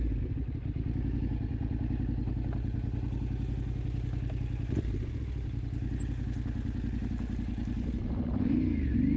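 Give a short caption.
Yamaha Ténéré 700 Rally's parallel-twin engine through an Akrapovič exhaust with the dB killer removed, running at low revs with several short throttle blips over a rocky trail. Loose stones and the bike clatter under the tyres.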